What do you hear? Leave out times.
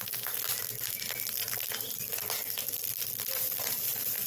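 Burning straw fire crackling and popping densely over a steady hiss.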